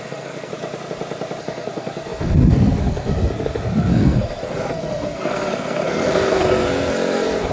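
Lambretta scooter's two-stroke single-cylinder engine running at low revs as it rolls, with two short low rumbles about two and three and a half seconds in, then revving up and easing back off.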